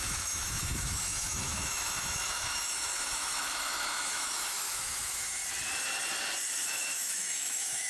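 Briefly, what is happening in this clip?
Handheld electric circular saw cutting through wood, starting abruptly and running steadily under load.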